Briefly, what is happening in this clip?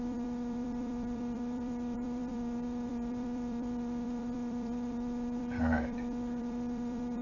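Steady electrical hum from the powered O-gauge toy train layout, an even buzzing tone that never changes.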